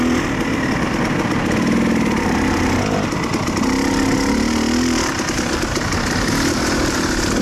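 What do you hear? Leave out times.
Dirt bike engine revving under changing throttle, its pitch climbing several times and dropping back.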